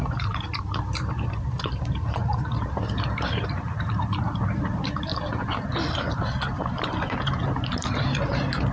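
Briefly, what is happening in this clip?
A person chewing and biting food close to the microphone, eating rice and fish curry by hand, with many small sharp mouth clicks and smacks over a steady low hum.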